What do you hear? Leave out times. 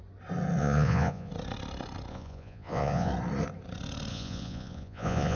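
Ring-tailed lemur making repeated growl-like calls.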